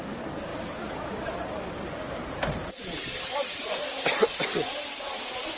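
Voices and general outdoor noise around fire engines. About halfway in, a sudden change to a fire hose spraying water onto a burnt roof, a steady hiss with voices over it.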